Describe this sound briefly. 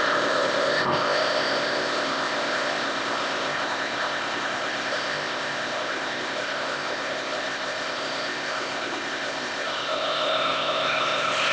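Electric miter saw motor running at a steady whine.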